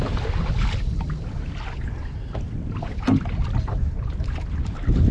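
Wind rumbling on the microphone and water noise around a small open fishing boat at sea, with scattered light ticks and one sharp knock about three seconds in.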